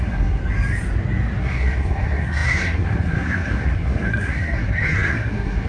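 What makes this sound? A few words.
bird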